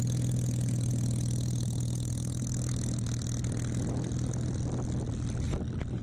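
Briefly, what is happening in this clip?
Vintage piston-engined fighter aircraft engines running loudly at close range, a steady deep note.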